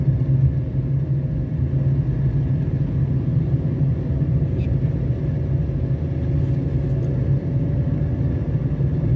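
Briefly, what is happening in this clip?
A vehicle driving along a rough dirt track, its engine giving a steady low rumble.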